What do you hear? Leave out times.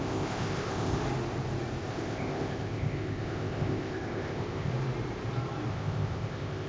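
A pack of IMCA Modified dirt-track race cars running at speed: a steady roar of many V8 engines that rises and falls a little as the cars come past.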